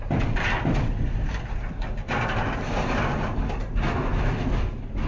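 Roofers working on aluminium roofing sheets: scattered, irregular knocks and scraping, with a stretch of rushing noise in the middle.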